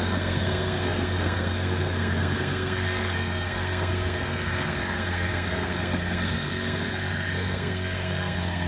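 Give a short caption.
Motorboat engine running steadily at speed.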